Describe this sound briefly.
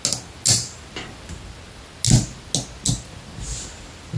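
Small white-coated magnetic balls snapping onto a cylinder of magnetic balls: about eight sharp clicks at uneven intervals.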